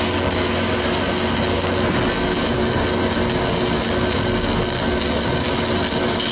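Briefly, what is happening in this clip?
Steady background hiss with a faint low hum, no distinct events.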